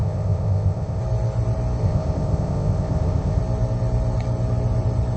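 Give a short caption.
Steady low electrical hum of aquarium equipment.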